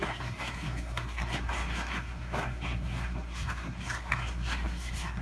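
Soft rustling of a stack of paper bills being handled, with faint scattered ticks.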